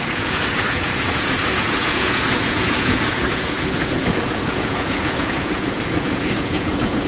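Steam locomotive hauling a train of coaches along the line, running steadily and growing a little louder as it draws closer, with wheels clicking over the rail joints. Gusty wind rumbles on the microphone.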